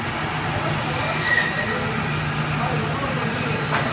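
Steady low hum and hiss of machinery in a meat-cutting room, with faint indistinct voices underneath.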